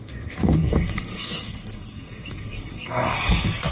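Insects droning steadily at one high pitch, with a heavy thump about half a second in and a short rush of noise and a sharp click near the end, while a bass is being landed.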